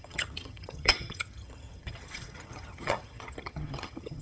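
Scattered light clicks and taps of chopsticks and a fork against ceramic plates and bowls at a meal, with a brief clink about a second in.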